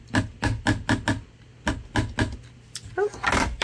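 Memento ink pad tapped repeatedly onto clear photopolymer stamps to ink them: a quick run of light plastic taps, about nine in two bursts with a short pause between.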